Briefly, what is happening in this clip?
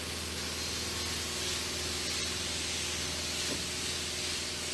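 River ferry's engine running with a steady low drone, heard inside the enclosed passenger cabin.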